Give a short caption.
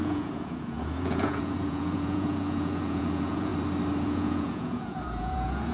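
Huina remote-control wheel loader's motors whining as it drives and works its arm, the pitch rising, holding steady and dropping away each time it starts and stops, over a low hum.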